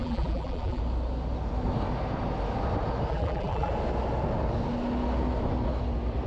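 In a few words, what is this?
truck engine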